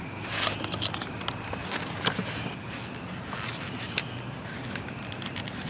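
Handling noise from gloved hands working an air-line fitting at the plastic transfer relief valve: scattered clicks and rustling, with one sharp click about four seconds in.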